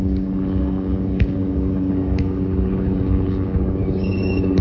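Steady low engine drone, with a few sharp taps and a short high tone near the end.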